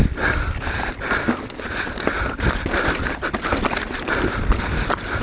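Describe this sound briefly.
Mondraker Dune R mountain bike clattering and rattling continuously as it rides fast down a rocky trail, with dense knocks from the wheels and frame over stones and a steady rumble of air over the microphone.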